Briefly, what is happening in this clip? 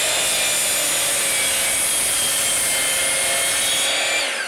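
Sliding mitre saw's motor starting with a rising whine up to full speed and running steadily while the blade is drawn through a board for an angled cut.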